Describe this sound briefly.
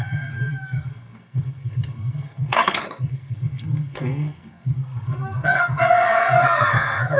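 A rooster crowing.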